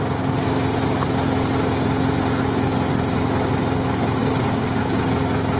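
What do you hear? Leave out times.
GAZ-63 off-road truck's engine running steadily at low speed in low range as the truck wades a shallow muddy ford, with a constant low hum throughout.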